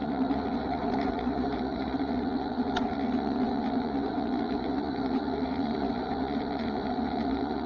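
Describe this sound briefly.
A small vehicle's motor running at a steady speed during a ride, its pitch holding level, over road and wind noise.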